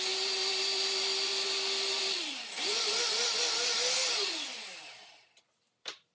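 Countertop blender with a glass jar running, blending hot coffee with butter into a foam. A steady whir for about two and a half seconds, a brief dip, then a second run with a wavering pitch that winds down with a falling pitch about four and a half seconds in. A few light clicks near the end.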